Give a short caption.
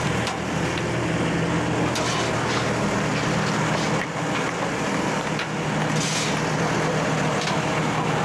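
Truck engine running steadily under the load of a festival float.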